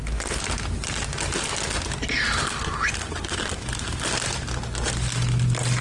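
Thin plastic zipper-lock bag crinkling and rustling in the hands as it is squeezed and turned, with irregular crackles throughout.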